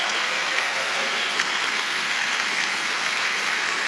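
Large audience applauding steadily, a dense even clapping with no break.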